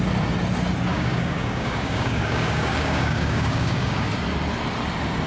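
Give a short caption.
Road traffic.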